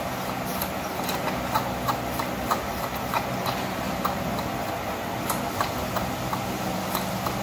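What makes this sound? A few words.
monkey suckling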